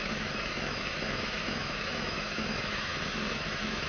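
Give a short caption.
Electric hand mixer running steadily, its beaters whirring through cake batter in a glass bowl.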